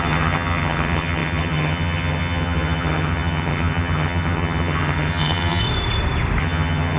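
Outdoor ambience: a steady low rumble with faint bird chirps, and a brief high chirping call about five seconds in.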